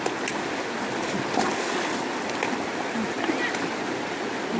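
Shallow river running over stones, a steady rush of water, with a few short sharp clicks and splashes from people wading in it.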